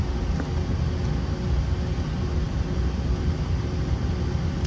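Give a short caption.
Steady low rumble of airliner cabin noise inside an Airbus A319, with a faint steady hum over it and no change in level.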